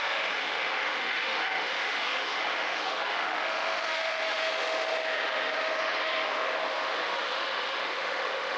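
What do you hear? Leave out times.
Light propeller aircraft engines running.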